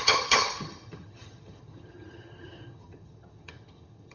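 A quick run of sharp taps, about three a second, each ringing briefly, ending about a second in. After that, a low steady hum with a few faint clicks.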